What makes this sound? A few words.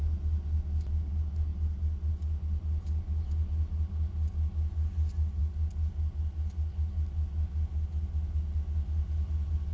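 diesel engine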